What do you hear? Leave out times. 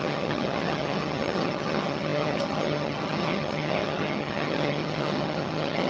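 Loud, steady foundry drone with a constant mid-pitched hum, from the induction furnace and plant running.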